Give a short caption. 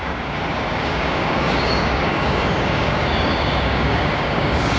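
Diesel freight train approaching, a steady rumble of locomotive and wheels on rails.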